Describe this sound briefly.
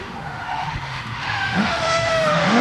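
Whipple-supercharged 6.9-litre LS3 stroker V8 of a Nissan Silvia S15 drift car, revving up and falling back again and again as it drifts, over the noise of the rear tyres skidding and squealing.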